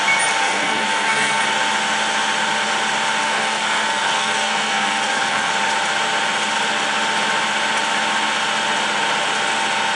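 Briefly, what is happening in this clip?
Bomar Transverse 610.440 DGH band saw running with no load, a steady whine over a hiss, while its arm travels down and back up under hydraulic power.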